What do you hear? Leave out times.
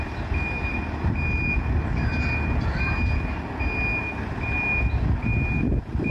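Semi-trailer truck reversing: its back-up alarm beeps at one high pitch, repeating evenly, over the low running of the diesel engine.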